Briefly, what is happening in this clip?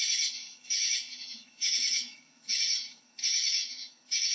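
Katydid calling.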